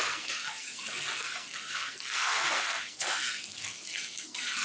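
Plastic packaging crinkling and rustling as a packet of clothing is handled, coming in repeated swells.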